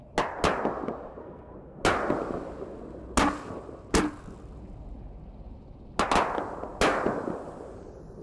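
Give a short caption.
Reloadable artillery shells fired one after another, each launch and burst a sharp bang with a fading rumble. The bursts are irregular, some close together.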